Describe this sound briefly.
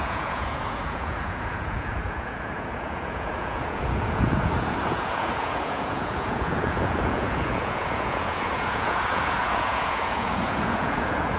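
Airbus A350-1000's Rolls-Royce Trent XWB jet engines on final approach, passing low overhead.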